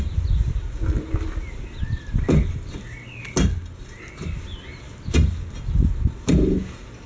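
Steel tamping bar driven down into the fill around a newly set gate post, about five irregular thuds as the fill is packed. Birds chirp between the blows.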